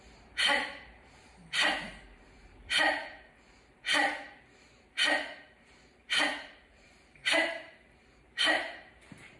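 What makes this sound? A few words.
breathing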